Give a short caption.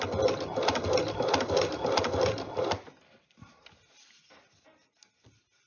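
Hand-cranked Chinese leather shoe patcher sewing leather.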